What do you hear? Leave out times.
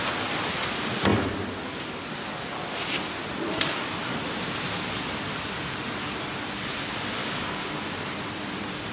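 A steady, even hiss with a faint low hum runs under a pause with no speech, broken by a few soft knocks.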